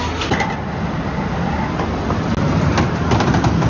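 Busy arcade din: a steady low rumble, with a run of sharp clacks in the second half.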